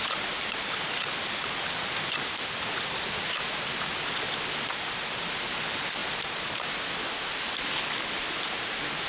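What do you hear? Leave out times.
A knife shaving a wooden stick into feather-stick curls.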